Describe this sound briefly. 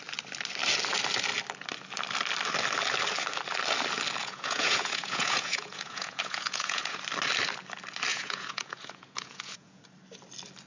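Plastic bag of frozen berries crinkling as it is handled and tipped out.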